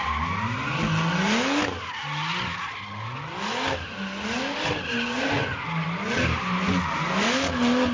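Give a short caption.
Modified BMW drift car sliding around a drift pad.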